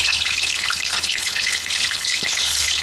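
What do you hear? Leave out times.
Fish frying in hot oil in a pan.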